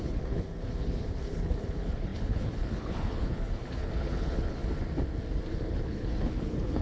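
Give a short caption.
A 3000 W 48 V electric bike's motor whining as it rides along, its pitch climbing slowly as speed builds, over steady wind and road rumble.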